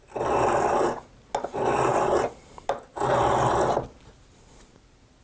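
The tip of a heat-treated O1 tool-steel boring bar pushed along a sharpening stone in three rasping strokes, each about a second long, honing the cutting edge to take down its high spots.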